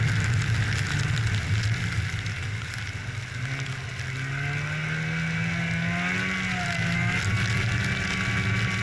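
Snowmobile engine running under way. It eases off about three seconds in, then rises steadily in pitch as the throttle opens again.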